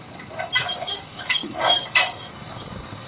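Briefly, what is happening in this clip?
Crickets chirping steadily in an even, rapid pulse.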